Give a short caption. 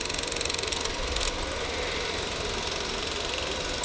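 Film projector running.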